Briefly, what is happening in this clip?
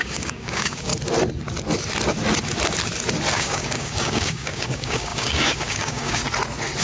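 Zip-lock plastic bag crinkling and rustling as foam-board 3D puzzle pieces and sheets are handled and pulled out of it, with many irregular light clicks and scrapes.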